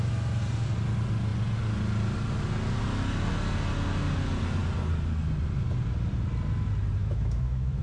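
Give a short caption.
Kawasaki Teryx KRX 1000 side-by-side driving along a dirt trail, its parallel-twin engine running steadily.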